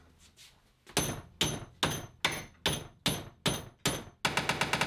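Hammer blows striking a TPU 3D-printed benchy clamped in a steel bench vise: about eight sharp, ringing strikes roughly two and a half a second, then a fast flurry of quicker blows near the end.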